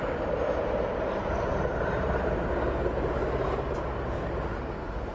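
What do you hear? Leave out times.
Two Colas class 37 diesel-electric locomotives, 37219 and 37254, passing under power: the deep running of their English Electric V12 diesels with the rumble of the train on the rails.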